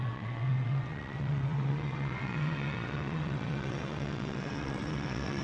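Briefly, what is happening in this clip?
Airbus A330 jet engine starting during pushback, its whine climbing slowly and steadily in pitch, with a high steady whine joining in later.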